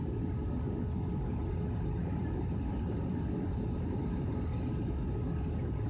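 Jet airliner cabin noise in flight: the steady low rumble of engines and airflow heard from a window seat over the wing, with a faint steady hum above it.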